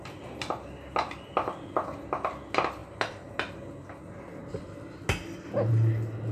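Soaked red poha knocked out of a plastic container into a pan: about a dozen sharp taps and knocks over a few seconds, then a single sharp click and a short low hum.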